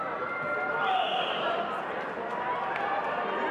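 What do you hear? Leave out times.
Crowd of spectators in a large hall, many voices talking and calling out over one another at a steady level, with a few louder shouts standing out.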